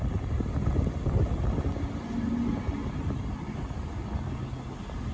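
Steam-hauled train running away from a station, heard from an open carriage window: a loud, steady rumble of the train underway, with wind on the microphone.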